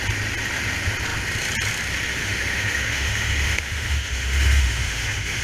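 Racing kart engine running at speed under throttle, heard from a camera mounted on the kart, with a steady rumble and rushing noise. It swells briefly about four and a half seconds in.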